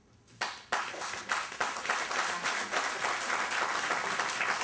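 Audience applause: after a brief hush, a couple of single claps, then many people clapping steadily from about a second in.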